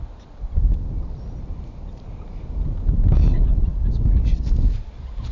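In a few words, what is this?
golf club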